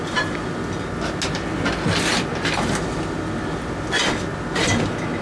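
Dumeril's monitor lizard eating: scattered sharp clicks and short crunches from its jaws as it chews and swallows its food, the two loudest about four and four and a half seconds in.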